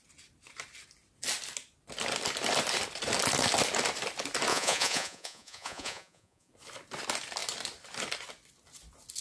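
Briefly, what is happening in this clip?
Plastic snack packets crinkling and corn sticks crunching as they are crushed between the fingers, in short bursts with pauses.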